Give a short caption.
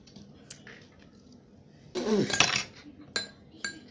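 A fork clinking and scraping against bowls as noodles are eaten.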